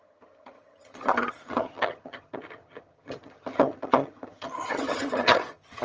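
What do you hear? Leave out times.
Plastic hose-tail fitting being screwed by hand into a Trudesign composite through-hull seacock, with a long run of small clicks and rubbing of the threads.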